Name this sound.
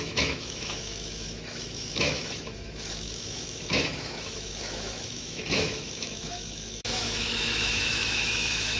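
angle grinder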